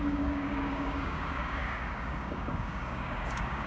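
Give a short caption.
Steady background noise inside a car: a low rumble under an even rushing hiss.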